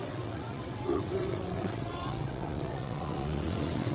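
Motorcycle engine idling with a steady low hum, and a brief voice calling out about a second in.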